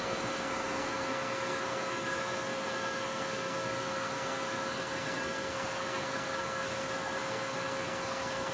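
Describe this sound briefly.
Large Poreba TR135 engine lathe running with a steady machine hum and a constant held tone.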